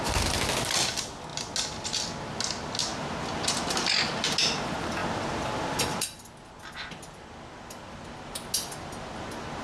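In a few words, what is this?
parrot cage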